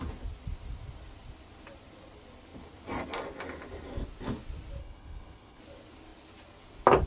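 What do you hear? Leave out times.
Small block plane shaving a thin strip of ash in a planing board: a few short push strokes of the blade across the wood, in two groups.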